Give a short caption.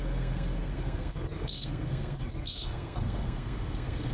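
Caged European goldfinch singing: bursts of quick twittering trills and sharp high chirps, over a low steady hum of street traffic.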